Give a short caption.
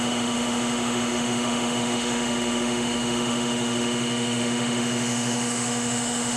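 Wood lathe running with a steady motor hum while a turning tool cuts the spinning hickory.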